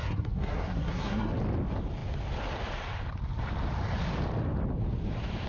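Skis scraping and hissing over packed snow, the scrape swelling with each turn about every second and a half, over steady wind buffeting the microphone.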